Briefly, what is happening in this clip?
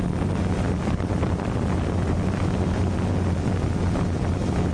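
Motors and propellers of a DJI quadcopter drone, heard from the camera mounted on the drone itself: a loud, steady hum with wind rushing over the microphone.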